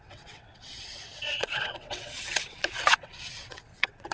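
Dry fallen leaves rustling and crunching in a run of short scrapes, busiest in the middle, as someone moves through leaf litter.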